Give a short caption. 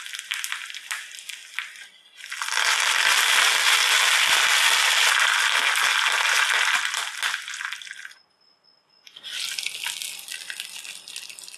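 Tempering frying in hot oil in a small steel pan. Mustard seeds crackle and pop in scattered snaps.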